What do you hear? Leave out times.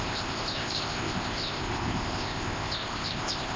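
Small birds chirping over and over against a steady background hiss.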